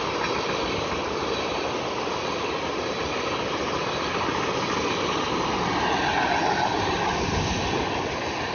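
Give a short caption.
Railroad tank cars of a long freight train rolling past, a steady rumble and rattle of steel wheels on rail.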